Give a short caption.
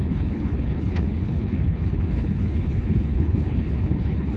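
Steady low rumble of cabin noise inside a four-engined Airbus A340 airliner on its descent to land: engine and airflow noise heard from a passenger seat.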